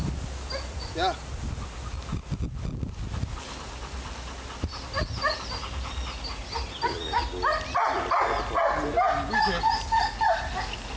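Rottweiler whining and barking, with a run of barks from about seven seconds in.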